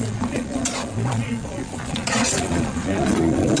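A metal ladle stirring pork adobo and potatoes in a metal pan, with scraping and several sharp clinks against the pan, over a faint simmer on low heat.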